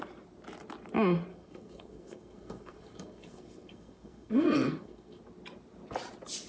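A person chewing an air-fried breaded mozzarella stick, with faint small clicks. Two short vocal sounds come through closed lips, about a second in and about four and a half seconds in.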